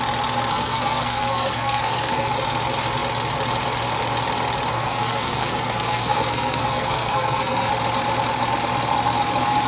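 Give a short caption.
Clay Adams DYNAC benchtop centrifuge: a low steady hum.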